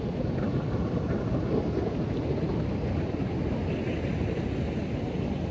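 Steady low rumble of wind buffeting a phone's microphone on an open beach.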